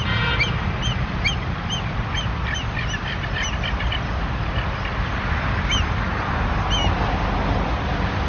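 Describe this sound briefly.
Indian grey hornbills calling in short bursts.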